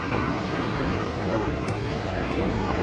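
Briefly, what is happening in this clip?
Twin-engine widebody jet airliner climbing out after takeoff and passing overhead: the steady, loud roar of its jet engines at climb power.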